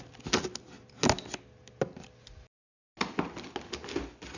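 Cardboard laptop box being opened by hand: its flaps and lid scrape, crackle and knock in irregular sharp clicks and rustles. The sound cuts out completely for about half a second near three seconds in.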